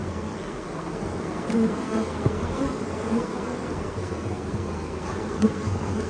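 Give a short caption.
Honeybees buzzing in a steady drone at the entrances of a row of busy hives, with brief louder moments a few times as the sound swells.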